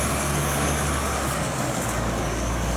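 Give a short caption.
Heavy diesel trucks running as they pass and pull away: logging trucks and a flatbed truck laden with bags of cement. A high whistle rises and falls again and again over the engine sound.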